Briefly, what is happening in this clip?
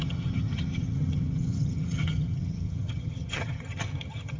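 A low, steady rumble with a faint hum and a few sharp clicks.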